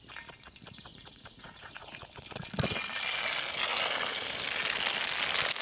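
Raw ostrich egg sliding into a hot pan and starting to sizzle loudly about three seconds in. Before that, only small scattered clicks and crackles.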